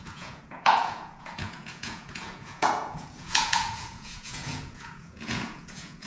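Hands handling a foam boat fitted with a plastic cup and a drinking straw, working the straw through a tunnel in the foam: irregular scraping, rustling and light knocks of foam and plastic.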